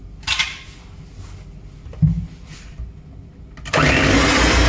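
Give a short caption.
A few sharp knocks and clinks.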